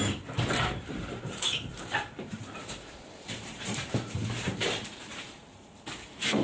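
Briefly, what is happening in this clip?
Workers handling adhesive-coated basalt mineral wool slabs for ceiling soundproofing.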